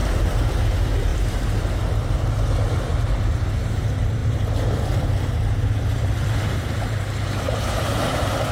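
Seaside ambience: small waves washing over a rocky beach with a steady low rumble underneath. The sound drops out for an instant near the end.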